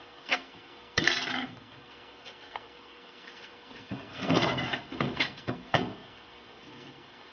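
Lumber and a metal speed square being handled on a metal table saw top: a few sharp knocks and clinks, with two short rattling scrapes about half a second in and again around four seconds in, and quiet gaps between.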